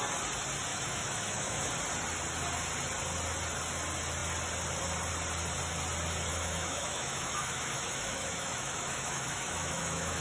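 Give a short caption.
Hurco VTXU 5-axis vertical machining center milling a metal part under flood coolant: steady spindle and cutting noise mixed with the hiss of coolant spray, over a low machine hum that swells and fades.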